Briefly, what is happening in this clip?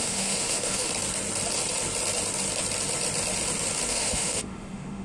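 The robot's small DC gear motors driving its wheels, running steadily with a fast, buzzing rattle.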